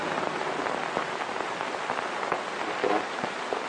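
Steady hiss of an old film soundtrack, with scattered clicks and crackles and one sharper click about halfway through. A faint brief murmur of voice comes a little after that.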